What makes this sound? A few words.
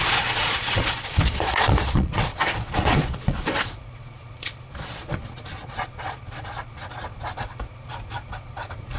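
computer keyboard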